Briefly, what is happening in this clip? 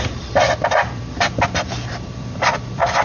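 Black felt-tip marker writing on notebook paper: faint, short, irregular scratchy strokes as words are written out.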